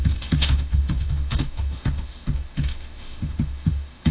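Computer keyboard being typed on: a run of irregular keystrokes, quick at first, then slower and more spaced out, with the last one about four seconds in.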